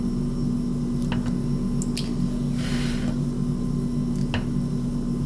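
A fork working through soft roasted eggplant on a plate, peeling away the charred skin: a few light clicks of metal on the plate and a short soft squish about two and a half seconds in, over a steady low hum.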